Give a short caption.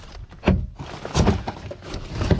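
A gloved hand rummages through rubbish in a plastic wheelie bin: plastic bags and wrappers rustle and crinkle.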